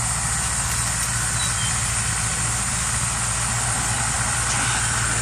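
Steady outdoor background noise: a low hum under an even hiss, with no distinct events.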